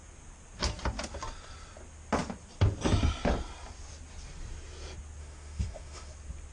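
Plastic clicks and knocks as a bidet toilet seat is taken off the bowl: one click about half a second in, a quick run of knocks around two and a half seconds in, then one more tap about five and a half seconds in.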